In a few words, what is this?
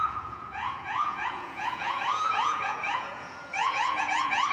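car alarm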